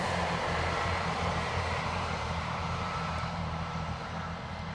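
Diesel passenger train in East Midlands Trains livery passing and moving away: a steady low engine drone under wheel and rail noise, slowly fading.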